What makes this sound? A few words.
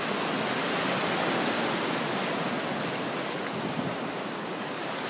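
surf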